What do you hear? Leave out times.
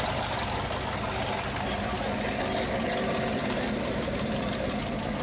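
Classic cars driving slowly past one after another, their engines running at low speed.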